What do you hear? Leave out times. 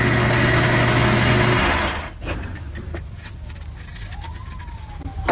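Logan 10-inch metal lathe running steadily with a strong low motor hum while a boring bar takes a pass inside an aluminium bore.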